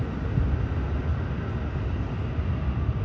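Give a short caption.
An R68 subway train running away along an elevated steel viaduct: a steady low rumble.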